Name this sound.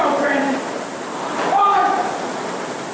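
voice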